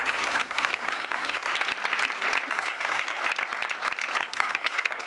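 Theatre audience applauding steadily, many hands clapping at once, welcoming a guest onto the stage.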